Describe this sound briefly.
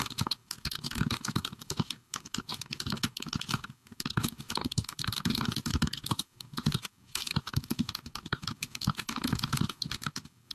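Typing on a computer keyboard: quick runs of key clicks with short pauses between bursts, as sentences are typed into a document.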